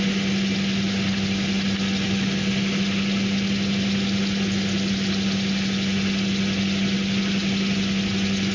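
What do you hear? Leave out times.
MTO Sport autogyro in cruise, its engine and pusher propeller making a steady drone over the rush of airflow in the open cockpit.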